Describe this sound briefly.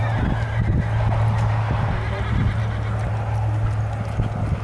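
Hoofbeats of a horse galloping on soft arena dirt: irregular dull thuds, over a steady low hum.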